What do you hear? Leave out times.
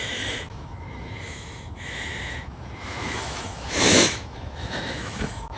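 A person breathing close to the microphone: a string of about five breaths.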